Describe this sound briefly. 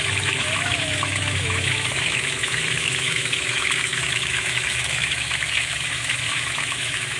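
Whole squid frying in hot oil in a metal wok.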